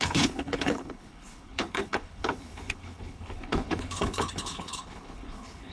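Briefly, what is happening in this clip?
Scattered metallic clicks and clinks of a hand screwdriver working screws out of a plastic sewing machine casing, in small clusters with short gaps between.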